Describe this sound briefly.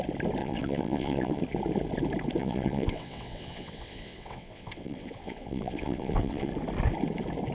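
Scuba diver breathing through a regulator, recorded underwater.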